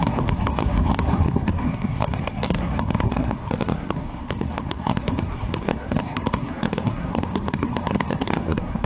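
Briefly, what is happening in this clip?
Closing fireworks display: aerial shells bursting in rapid, unbroken succession, with dense crackling throughout.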